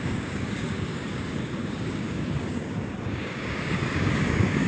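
Sea surf breaking and washing up a sandy beach, with wind buffeting the microphone. The surf grows louder and brighter about four seconds in.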